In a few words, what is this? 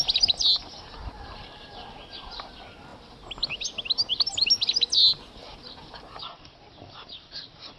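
bird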